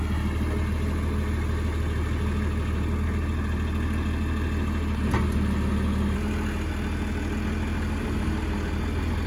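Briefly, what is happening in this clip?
John Deere farm tractor's engine running steadily with a low, even hum while its front loader lifts a steel grain bin on a strap.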